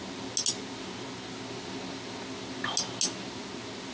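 Two pairs of faint computer mouse clicks, the first about half a second in and the second about three seconds in, each a quick press and release, over near-silent room tone.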